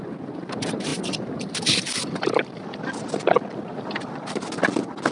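Knocks and clicks of fish being handled and gutted on a plastic cleaning tray on a small boat, with a brief hissing noise about one and a half seconds in and a sharp knock near the end. Under it, the steady wash of water and wind.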